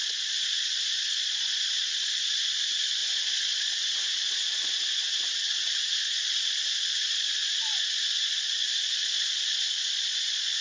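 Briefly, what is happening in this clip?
Insects buzzing in a loud, steady, high-pitched chorus, with a few faint short calls underneath now and then.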